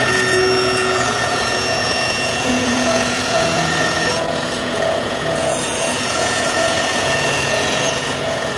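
Bandsaw running steadily and cutting through plywood as the board is fed into the blade.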